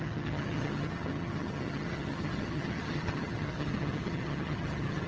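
Small motorbike engine running steadily, a low pulsing rumble.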